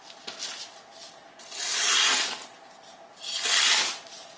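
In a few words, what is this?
rubbing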